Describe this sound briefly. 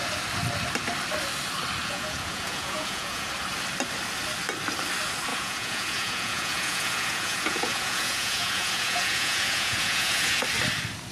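Sea snail and vegetable stir-fry sizzling in a frying pan as a wooden spatula stirs it, with a few sharp knocks of the spatula against the pan.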